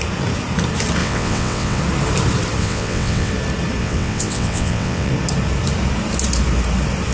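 Small metal keys on a ring jangling and clinking as they are handled, with a run of sharp clicks in the second half.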